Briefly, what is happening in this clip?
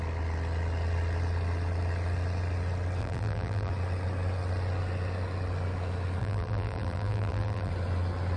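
Case IH 1455 XL tractor's six-cylinder diesel engine running steadily under load while pulling a reversible plough and packer through the soil.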